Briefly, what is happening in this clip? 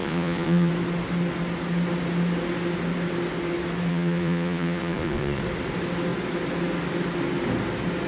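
R46 subway car standing at an underground platform.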